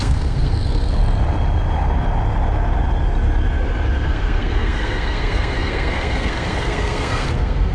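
Loud, steady rumbling noise with a hiss above it. It starts suddenly, faint rising tones come in partway through, and the hiss cuts off shortly before the end.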